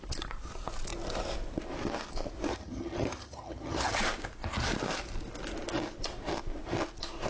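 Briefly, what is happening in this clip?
Close-miked crunching and chewing of shaved ice topped with matcha and milk powder, with a spoon digging into the ice: a dense, continuous run of crackling crunches.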